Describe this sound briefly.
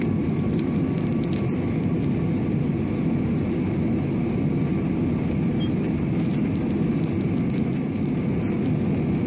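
Jet airliner's engines and airflow heard inside the passenger cabin during the climb: a loud, steady, deep rumble with a faint whine that slowly rises in pitch.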